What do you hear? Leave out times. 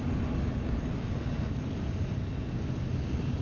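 Propeller aircraft engine running with a steady drone as the plane moves over the grass strip.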